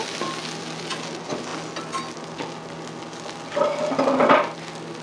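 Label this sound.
griddle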